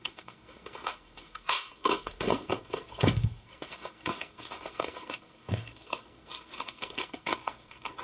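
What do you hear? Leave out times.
Handheld hole punch clicking through folded cardstock, with the card box rustling as it is turned and handled.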